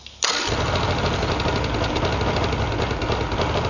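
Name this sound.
outboard motor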